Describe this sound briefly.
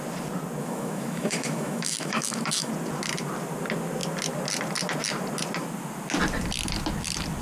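Hand ratchet clicking in short runs of quick clicks, loosening the fasteners that hold the carburettors on.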